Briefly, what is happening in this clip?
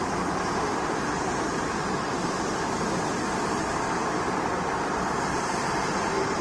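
Steady airport ramp noise from aircraft and ground equipment around a parked Boeing 747-8F freighter: an even rushing roar with no breaks, and a faint high steady whine over it.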